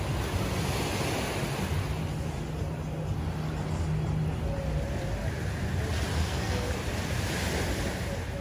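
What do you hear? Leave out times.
Sea waves washing gently against a rocky shore, with wind buffeting the microphone in a steady low rumble.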